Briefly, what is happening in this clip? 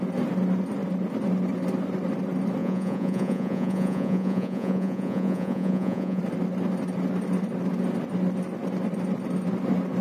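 Steady engine and road drone heard from inside a moving vehicle's cab.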